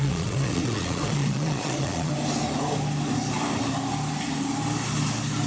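Steady rush of falling water from a boat-ride waterfall, with a low, steady hum underneath.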